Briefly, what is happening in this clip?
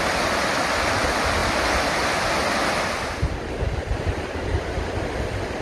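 Deschutes River rapids rushing steadily.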